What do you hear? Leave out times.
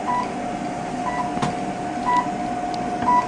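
An Aspen Class IV therapy laser running while it fires.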